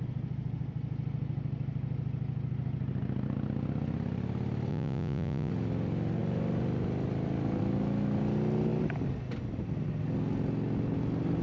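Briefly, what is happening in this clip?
Harley-Davidson V-twin engine under way and accelerating.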